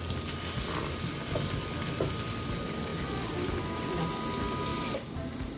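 Pieces of raw eel sizzling on a hot tabletop grill plate, a steady hiss that drops away sharply about four and a half seconds in.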